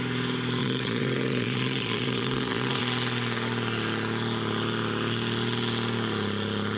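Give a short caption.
John Deere farm tractor's diesel engine pulling a weighted sled at full throttle under heavy load, a steady, loud drone.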